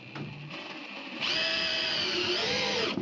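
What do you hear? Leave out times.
Cordless drill-driver driving a screw into a wooden block.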